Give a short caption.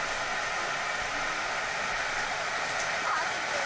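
Battered food deep-frying in a pot of hot oil: a steady, even sizzle.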